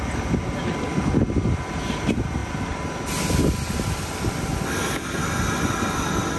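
Rumbling noise of an R46 subway train at a station platform, with a steady tone running under it and a short hiss about three seconds in.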